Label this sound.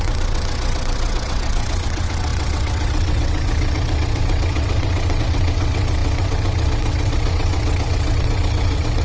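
boat engine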